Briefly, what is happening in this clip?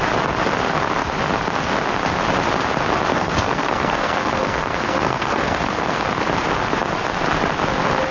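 Steady rain falling on a surface, an even patter of many drops that keeps the same level throughout.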